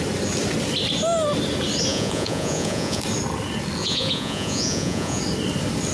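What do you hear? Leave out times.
Birds chirping in tropical woodland.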